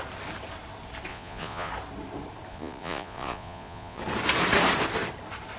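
Soft rustling of foam packing wrap and cardboard egg cartons being unwrapped and handled, with a louder rustle of about a second some four seconds in.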